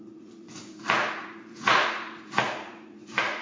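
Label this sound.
knife chopping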